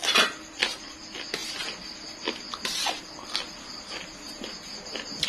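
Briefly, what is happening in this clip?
Spoon and fork clinking and scraping on a stainless steel tray, with the mouth sounds of eating noodles, in short irregular clicks. Under it, a steady high chirring of crickets.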